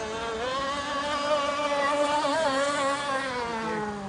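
Motorboat engine running at high speed with a high-pitched whine. It grows louder about a second in and falls steadily in pitch toward the end as the boat passes.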